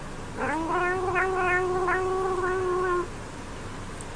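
A cat's single long meow, swooping up at the start and then held steady for about two and a half seconds before it stops.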